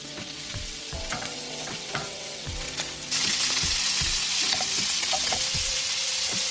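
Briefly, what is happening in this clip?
Shrimp sizzling in olive oil in a nonstick frying pan while a wooden spatula stirs them, with small scrapes and taps against the pan.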